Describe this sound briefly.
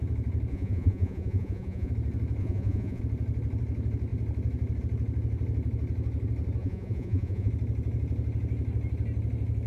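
A river boat's engine running steadily, a loud, even, low drone that does not change.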